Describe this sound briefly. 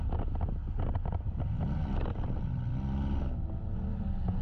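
Van engines revving up and down at a demolition derby, mixed with repeated crashes and metal scraping as the vans hit each other.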